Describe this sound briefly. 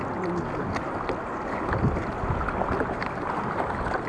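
Fast river water rushing and splashing along the side of a wooden boat running through rapids.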